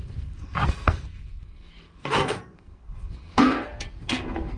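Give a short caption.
Rummaging through a pile of household junk: rustling of plastic bags and cloth, with several sharp knocks and thunks as hard items are shifted and picked up.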